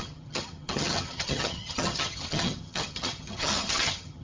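Door mail slot flap clacking and paper rustling as a letter is worked through the slot and pulled inside: a quick, uneven run of sharp clacks that stops about four seconds in.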